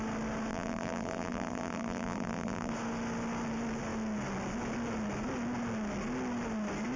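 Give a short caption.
Renault Clio Cup III race car's 2.0-litre four-cylinder engine running hard at high revs, heard from inside the stripped cabin.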